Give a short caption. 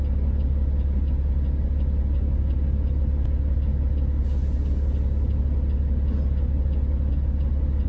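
Heavy diesel engines of a dump truck and excavators running steadily, a deep rumble with a fast, even diesel clatter.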